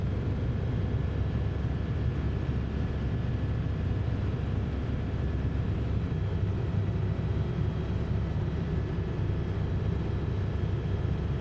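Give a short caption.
Steady in-cabin noise of a Eurocopter AS350B3 Ecureuil helicopter in flight, powered by a single Turbomeca Arriel turboshaft: a dense low rumble with several thin, steady high whines above it.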